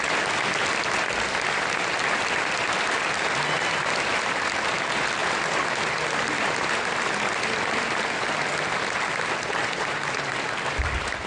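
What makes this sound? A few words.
applause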